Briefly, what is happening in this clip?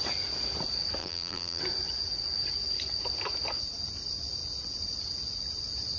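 A steady, high-pitched chorus of insects, two shrill tones held without a break.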